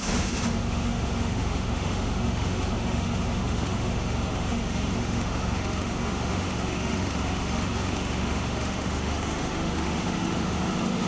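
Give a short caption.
One of the twin carburetted inboard engines of a Coronet Deep Sea 32 starting: a brief crank.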